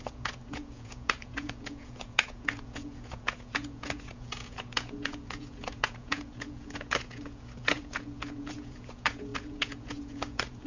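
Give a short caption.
Tarot deck being shuffled by hand: a long run of quick, irregular card clicks and slaps as the reader shuffles until cards pop out.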